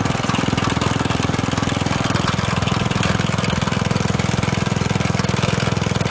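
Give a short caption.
Rapid Rex walk-behind sickle bar mower's engine running steadily as the machine cuts tall grass.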